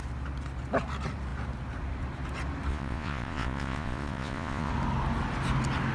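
Dogo Argentino making dog sounds while play-wrestling on its back, with one short, sharp vocal sound about half a second in. A low engine hum comes in near the end.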